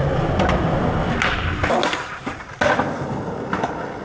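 Skateboard wheels rolling over rough pavement, a low rumble that stops about two seconds in. Several sharp clacks of the board are heard, the loudest near three seconds in.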